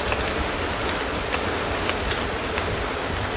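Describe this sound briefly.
Open-field ambience.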